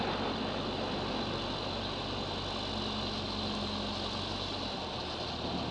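Manitou telehandler's diesel engine running steadily while loading manure, a low even hum with a slightly higher tone joining for a second or so around the middle.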